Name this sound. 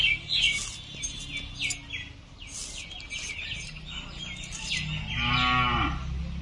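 cow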